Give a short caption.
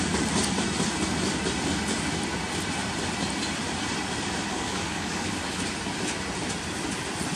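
Freight cars of a manifest train rolling past close by.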